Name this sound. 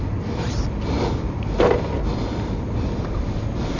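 clicks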